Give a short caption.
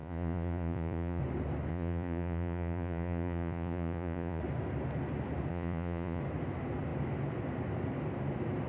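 Boeing 737 cabin noise in flight, heard from a window seat beside the wing and engine.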